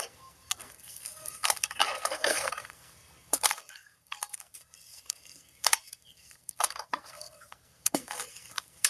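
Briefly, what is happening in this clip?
Dry mud balls crushed and crumbled by hand into loose powdery dirt: many sharp crunches and crackles, with a few longer hissing stretches as the powder is rubbed and stirred.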